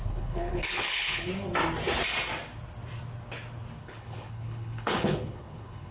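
Stainless steel cooking pots being handled and set down on a kitchen counter: a few separate metal knocks and clatters, the sharpest a pair about five seconds in.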